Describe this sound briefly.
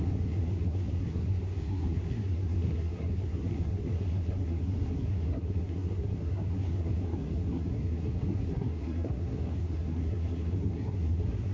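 Passenger train carriage running along the track, heard at an open vestibule doorway: a steady, loud low rumble of wheels on rails and rushing air.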